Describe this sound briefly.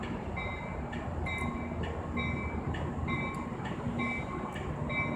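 Amtrak passenger train pulling slowly into a station.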